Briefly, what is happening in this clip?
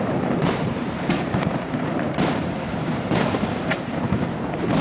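Aerial fireworks display: a rapid series of shell bursts with sharp bangs, and stretches of dense hissing and crackling noise from the bursting effects.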